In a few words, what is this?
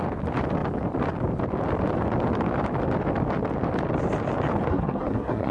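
dog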